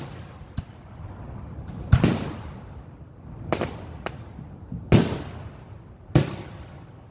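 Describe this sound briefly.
Aerial firework shells bursting: about ten sharp booms at irregular intervals, each trailing off in a rolling echo.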